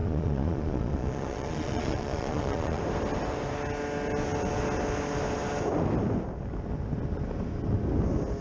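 Small two-stroke moped engine running at high revs with a steady buzzing pitch, easing off about six seconds in and picking up again a couple of seconds later, over wind rushing past the microphone.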